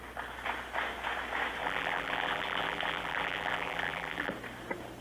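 Audience applauding: a dense patter of many hands clapping that swells up and then dies away near the end.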